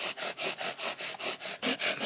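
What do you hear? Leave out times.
Bow drill friction fire-making: a wooden spindle driven back and forth in a fire board with fast, even, rhythmic grinding strokes.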